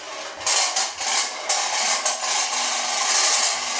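Toy pop-pop boat running on its candle-heated boiler: a rapid, continuous metallic popping and clicking that starts under a second in.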